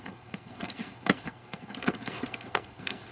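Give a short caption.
A cloth towel wiping spray polish off a plastic helmet visor.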